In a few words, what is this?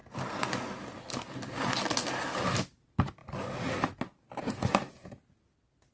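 cardboard box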